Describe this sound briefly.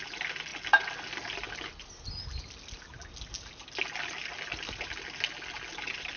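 Water from a stone village fountain's spout running steadily and splashing into its basin.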